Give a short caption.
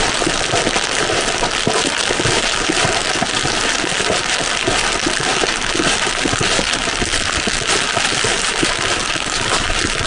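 Footsteps crunching on packed snow at a walking pace, with a steady faint hiss underneath.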